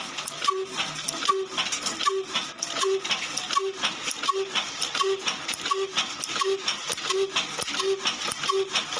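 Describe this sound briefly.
Old Ruston-type stationary diesel engine, built by Mughal & Son of Daska, running steadily.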